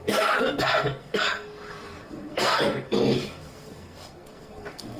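A man coughing: three coughs in quick succession, then two more after a short pause.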